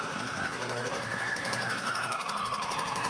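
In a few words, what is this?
siren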